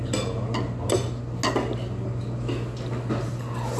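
Metal chopsticks clicking against dishes several times, the loudest click about a second in, over a steady low hum.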